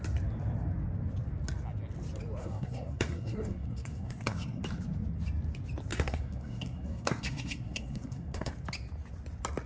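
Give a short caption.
Pickleball rally.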